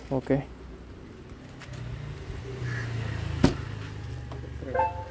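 Ola S1 Pro electric scooter's seat being shut over its storage trunk, latching with one sharp click about three and a half seconds in, over a low steady hum.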